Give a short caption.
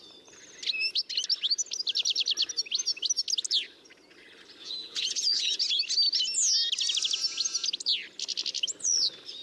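Small songbirds chirping and twittering.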